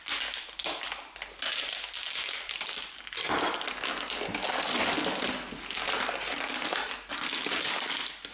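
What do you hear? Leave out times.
Plastic rice paper packaging crinkling and rustling as it is handled and pulled open, in irregular bursts with scattered taps and knocks.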